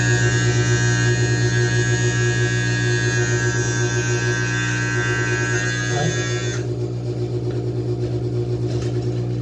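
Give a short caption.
Electric beard trimmer running with a steady buzz.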